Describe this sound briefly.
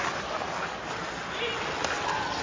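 Ice hockey arena sound during live play: a steady wash of crowd noise.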